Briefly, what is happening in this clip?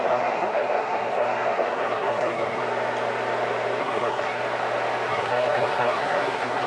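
Steady machine hum of an idling CNC lathe with its spindle stopped: a low drone under an even, fan-like whir that does not change.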